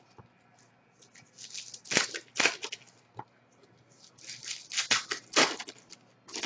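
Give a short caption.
Trading cards being handled and dealt onto stacks on a table: bursts of rustling, sliding and light slapping of card stock and plastic holders, coming in about five clusters with short pauses between.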